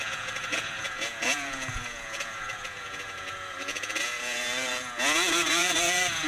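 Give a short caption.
Dirt bike engine running under hard riding, its pitch climbing and falling over and over as the throttle is opened and rolled off.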